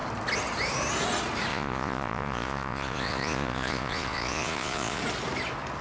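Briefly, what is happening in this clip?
Radio-controlled off-road car's motor on a dirt track, its pitch rising again and again as it accelerates out of corners, over a steady low hum.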